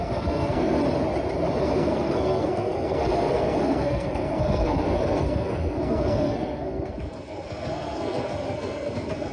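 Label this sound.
train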